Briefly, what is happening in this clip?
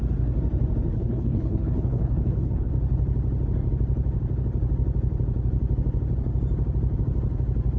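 Yamaha MT-07's parallel-twin engine running at low speed through an aftermarket muffler with an outlet of almost 4 inches, giving a loud, deep rumble.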